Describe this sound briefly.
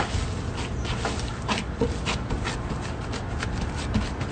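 Gloved hands kneading and pressing a soft mashed-potato mixture in a glass bowl.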